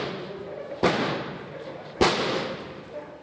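Three loud, sharp slaps a little over a second apart, each followed by a long echo through the large gym hall.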